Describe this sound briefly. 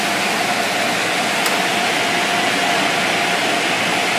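Automatic car wash running, heard from inside the car: a steady rush of water spray and spinning brushes, with a steady hum from the machinery.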